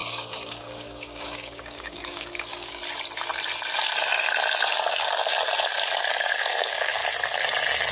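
A stream of running water pouring into a pot and splashing over whole tomatoes. The splashing grows louder about halfway through and cuts off sharply about a second before the end.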